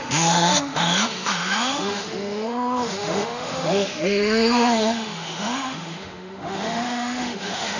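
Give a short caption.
Several 1/5-scale RC racing trucks' small two-stroke petrol engines running together, revving up and falling off again and again as the trucks accelerate and brake around the dirt track.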